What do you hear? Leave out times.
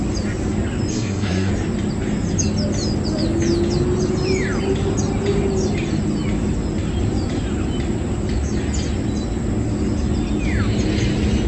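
Small birds chirping around the tree, many short high notes scattered throughout.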